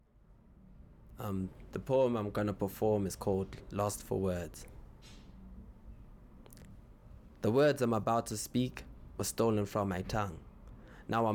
The Book Cafe, Harare, Zimbabwe - Upmost, “Lost for Words…”
Ngonidzashe Tapiwa aka Upmost performs “Lost for Words…”
some were broadcast in Petronella’s “Soul Tuesday” Joy FM Lusaka on 5 Dec 2012:
18 October 2012, 18:02